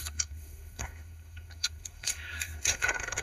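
Small metal hand tools and parts clicking and tapping against a glass tabletop. Two sharp clacks come a little past the middle, about half a second apart, followed by a brief rattle. A steady low hum runs underneath.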